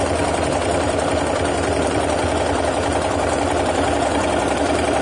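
Singer Promise electric sewing machine running steadily at speed, the needle working a decorative stitch pattern through fabric with a fast, even clatter.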